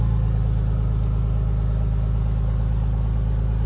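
An engine running steadily, a loud, even low hum that holds at one pitch.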